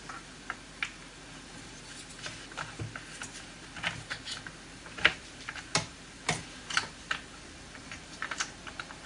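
Irregular light clicks and taps of plastic parts being handled and fitted into the plastic handle housing of an EGO cordless leaf blower. A few louder clicks come in the second half.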